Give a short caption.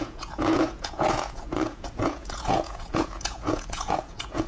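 Close-miked biting and chewing of green powder-coated cubes.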